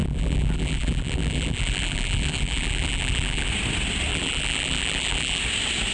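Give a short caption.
Vintage railway carriages rolling past close by, a steady rumble with the wheels clicking over the rail joints.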